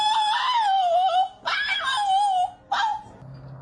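A dog whining in long, wavering, high-pitched cries: one long cry, a second about one and a half seconds in, and a short one near three seconds. A steady low hum follows near the end.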